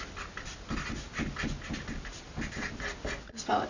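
Felt-tip marker writing a word on a paper sheet: a quick run of short scratching strokes.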